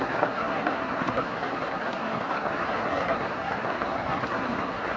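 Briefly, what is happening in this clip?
Heavy rain falling steadily, an even hiss of drops with no break.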